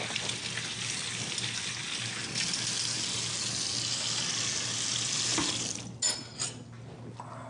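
Kitchen tap running steadily as something is rinsed under it, shutting off about six seconds in, followed by a couple of sharp clicks.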